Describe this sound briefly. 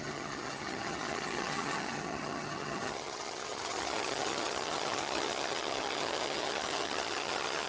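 Heavy salt-harvesting train running on temporary rails.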